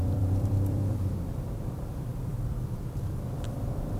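Peugeot 208 GT Line's 1.2 PureTech three-cylinder turbo engine running under way, heard inside the cabin with road noise: a steady engine hum that eases off after about a second and a half. A few faint clicks.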